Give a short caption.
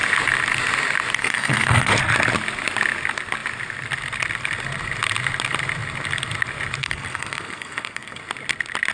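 Surf kayak's on-board camera sound: rushing, splashing whitewater and wind buffeting the microphone.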